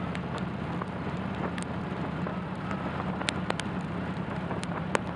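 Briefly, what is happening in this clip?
Motorcycle riding in the rain: steady wind and road noise, with sharp ticks of raindrops hitting the camera.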